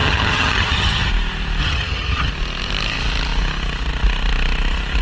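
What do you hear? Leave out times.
A 450cc single-cylinder four-stroke enduro dirt bike heard close up from the rider's own bike, running along a rough trail with the throttle rising and falling. A heavy low rumble sits under the engine throughout.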